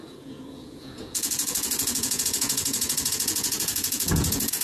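Gas hob's electric spark igniter clicking rapidly and evenly, over a dozen clicks a second, as a burner is lit. The clicking starts about a second in and stops abruptly at the end, with a low thump about four seconds in.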